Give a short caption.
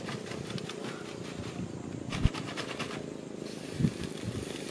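Dry thatch and bamboo rustling and crackling as hands grope through a hut roof searching for geckos.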